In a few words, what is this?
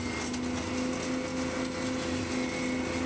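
tractor mower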